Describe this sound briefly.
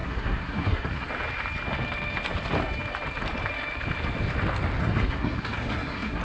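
Wind buffeting a helmet-mounted camera's microphone as a mountain bike rides down a rocky trail, with tyres crunching over loose stones and the bike rattling and clattering over the rough ground.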